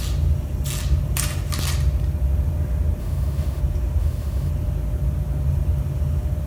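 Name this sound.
cat toy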